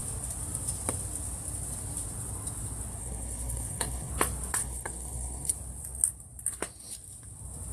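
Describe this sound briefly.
Thin pine strips being split into kindling with a SOG Fasthawk tomahawk pressed down through them onto a wooden board: scattered sharp cracks and taps of the wood giving way and the blade knocking the board, at irregular intervals.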